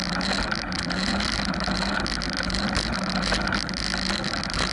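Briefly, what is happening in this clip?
Bicycle riding along an asphalt road: steady tyre and wind noise picked up by a bike-mounted camera, with a low hum that wavers slightly and scattered small clicks and rattles.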